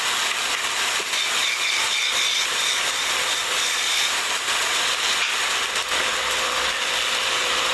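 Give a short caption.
Wood lathe turning a wooden rolling pin while a hand chisel cuts into the spinning wood, making a steady, dense rapid chatter of tool on wood.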